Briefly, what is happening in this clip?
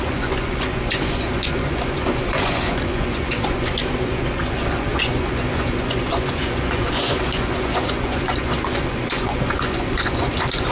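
Close-miked eating sounds: chewing and wet mouth smacks with irregular sharp clicks while eating spicy instant noodles.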